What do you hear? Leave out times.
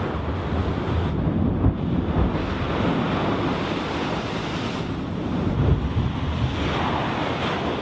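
Heavy swell at high tide breaking against a stone seawall, a continuous wash of surf rising and falling in repeated surges, with wind buffeting the microphone.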